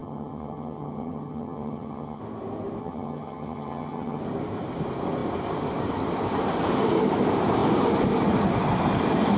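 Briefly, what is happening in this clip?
Train passing on the line.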